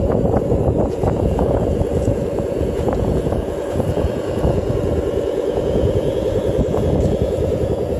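Radio-controlled model three-axle dump truck driving over loose dirt and gravel: a steady, pulsing mechanical drone from its drive, with crunching and clicking of the tyres over stones, busiest in the first couple of seconds.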